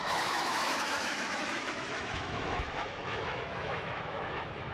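Jet noise from two AV-8B Harriers' Pegasus turbofan engines as they fly past, loudest about a second in and then slowly easing as the jets pull away.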